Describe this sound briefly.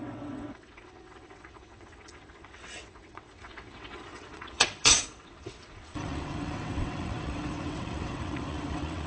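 Kitchen cooking sounds.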